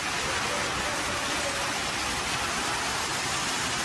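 Heavy storm rain driven by strong wind gusts, a steady loud hiss of rain and wind.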